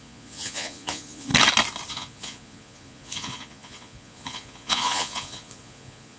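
A plastic DVD keep case handled in the hands: a sharp click about one and a half seconds in, a few faint ticks, and a short rustle of plastic and fingers near the end.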